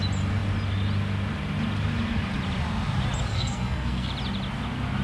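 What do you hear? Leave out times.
Low hum of an approaching diesel railcar's engine, slowly growing louder, with small birds chirping in short bursts several times.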